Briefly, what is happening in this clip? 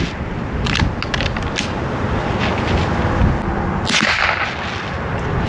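Henry Golden Boy lever-action .22 LR rifle firing Federal Lightning rounds.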